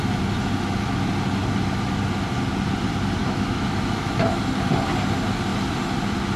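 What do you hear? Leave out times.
Heavy diesel dump truck engine running.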